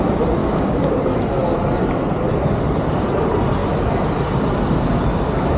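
Steady low rumbling background noise with faint distant voices.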